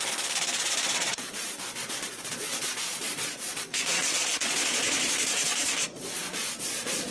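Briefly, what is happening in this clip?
Hand block sanding of cured body filler on a car fender: sandpaper on a sanding block rasping over the filler in quick back-and-forth strokes.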